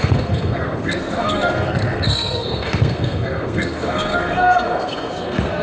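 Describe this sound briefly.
Basketball gym ambience.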